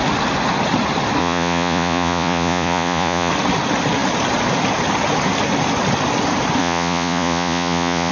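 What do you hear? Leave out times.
Small rocky brook flowing over boulders and spilling down little cascades: a steady rush and splash of running water.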